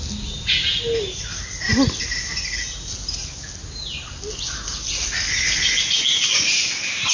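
Fruit bats (flying foxes) squeaking and chattering up in the trees: scattered high-pitched chirps and squeals over a steady high hiss, getting louder near the end.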